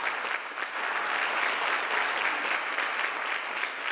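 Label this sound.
applause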